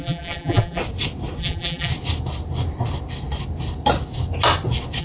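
Metal spoon tossing shredded carrot in a ceramic bowl to mix in the sugar and vinegar for a pickle: a quick run of soft scrapes, about four a second, with two sharper clinks of the spoon against the bowl a little after three and a half seconds in.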